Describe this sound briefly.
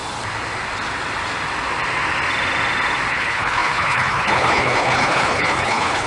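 Steady outdoor background hiss and low hum.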